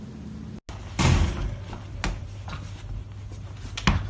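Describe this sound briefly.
A puppy playing with toys in a wire crate: a handful of knocks and thumps.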